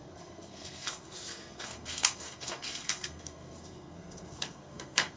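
Paper template sheets being handled and laid down on a cutting mat, with several sharp clicks and taps, most of them from about one and a half seconds in.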